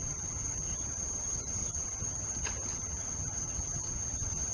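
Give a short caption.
A steady, high-pitched insect chorus at dusk by a creek, one unbroken shrill drone.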